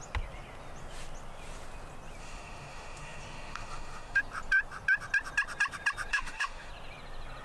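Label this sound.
turkey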